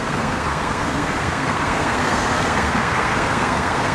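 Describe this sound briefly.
Steady hum and hiss of a street-food kitchen working at a flat-top griddle.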